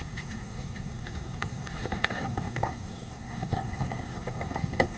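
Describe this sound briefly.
A green parrot's beak tapping and knocking on a rough wooden bench, in scattered sharp taps.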